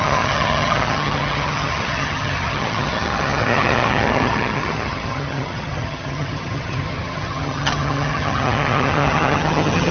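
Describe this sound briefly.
City road traffic: cars passing one after another, each swelling and fading over a steady low rumble.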